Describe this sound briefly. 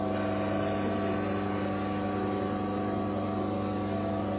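Mini lathe running with a steady motor-and-gear hum while a boring bar cuts out the bore of a part to size for a press fit.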